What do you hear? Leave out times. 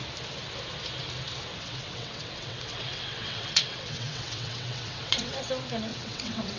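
Bánh khọt batter sizzling in the wells of an aluminium bánh khọt pan, with scattered sharp clicks and scrapes of a metal spoon against the pan as the cakes are lifted out.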